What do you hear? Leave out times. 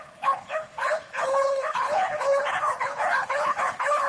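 A pack of beagles baying continuously, many voices overlapping in quick repeated cries, as hounds do when running a rabbit's scent trail.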